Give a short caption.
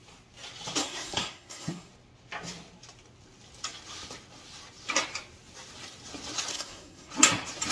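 Thin foam packing sheet being peeled off a tabletop and bundled up.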